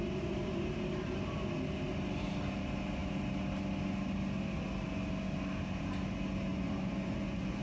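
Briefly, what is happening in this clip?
Kawasaki-Kinki Sharyo C151 metro train with permanent-magnet synchronous (PMSM) traction motors running, heard from inside the car: wheel and running noise under several steady motor whines.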